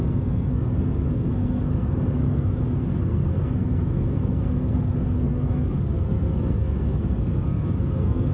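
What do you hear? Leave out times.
Airbus A319 at takeoff thrust, heard from the cabin over the wing: the jet engines' loud, steady rush through lift-off and the climb-out.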